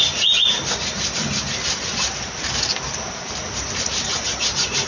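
A small bird chirping in a quick series, about two short high calls a second, which stops about a second in. After that only faint rubbing and rustling is heard.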